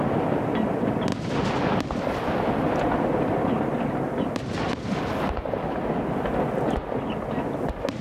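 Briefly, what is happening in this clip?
Aerial firework shells bursting in a fireworks display: about a dozen sharp bangs at uneven intervals over a continuous noisy din.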